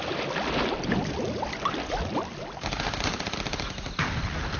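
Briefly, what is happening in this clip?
Muffled underwater sound with a few dull knocks.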